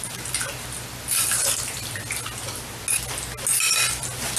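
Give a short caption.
Steak being mixed into a wet fajita-seasoning marinade of oil and water in a dish: wet stirring and scraping in short, irregular bursts.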